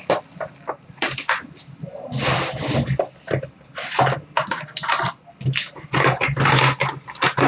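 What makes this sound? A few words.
wrapper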